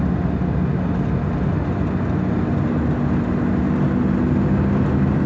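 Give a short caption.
The Scania DSC9 nine-litre six-cylinder diesel of a 1999 Scania L94UB city bus drones steadily under way over road and tyre noise, heard inside the passenger cabin.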